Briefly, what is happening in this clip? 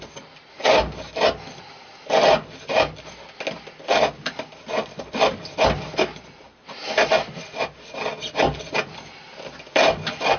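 Chris Reeve Sebenza 21 folding knife with its factory 40° V edge in S35VN steel cutting repeatedly through rope on a wooden block.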